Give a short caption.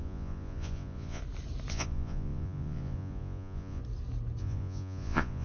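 Light handling noise of trading cards and foil packs on a table: a few soft clicks and brief rustles.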